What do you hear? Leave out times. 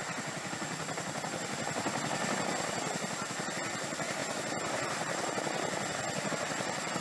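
RAF Chinook tandem-rotor helicopter hovering with underslung loads: a steady, rapid beat from its two rotors, with a thin high whine over it.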